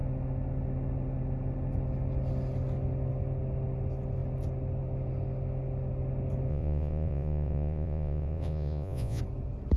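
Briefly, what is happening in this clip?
Garbage truck engine running steadily outside, a low, even hum with a steady tone, heard from inside a parked car.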